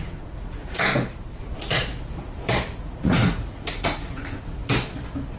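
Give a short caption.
Hard plastic card holders clacking as they are handled and stacked on a glass counter.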